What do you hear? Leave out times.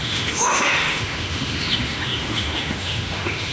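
Birds chirping faintly in short, scattered calls over a quiet background.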